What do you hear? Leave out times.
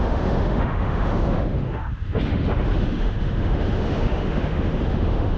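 Wind buffeting the microphone of a handlebar-mounted action camera on a fast bicycle descent.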